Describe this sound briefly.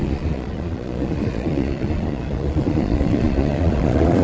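Freight train cars rolling slowly past close by: a steady rumble of steel wheels on rail with the clickety-clack of wheels over rail joints, the loudness swelling and easing as each car goes by.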